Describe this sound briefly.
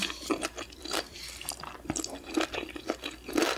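Close-miked chewing of stir-fried shrimp and vegetables.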